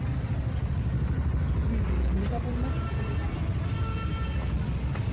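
Street traffic on a busy market road: a steady rumble of passing cars and motorbikes. Brief thin tones sound in the second half, and voices are faint in the background.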